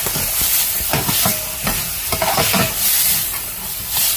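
Chicken, carrots and peas sizzling as they stir-fry in oil in a stainless steel pan, with a metal spatula scraping and clinking against the pan several times as it stirs.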